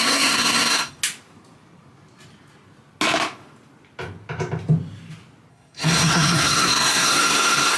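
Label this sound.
cordless drill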